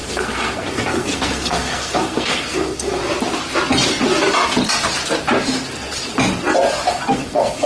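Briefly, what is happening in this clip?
Red plastic spatula stirring zucchini noodles in tomato sauce around an aluminium pan.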